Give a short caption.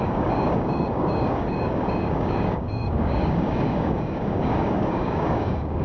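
Paragliding variometer giving a steady run of short high beeps, their pitch edging up and down, over loud wind rushing across the microphone. The beeping is the vario's climb signal, telling the pilot the glider is rising in lift.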